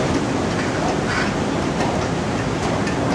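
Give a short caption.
Metal lathe carriage wound along the bed by its handwheel, giving many light, irregular metallic clicks over a steady hiss.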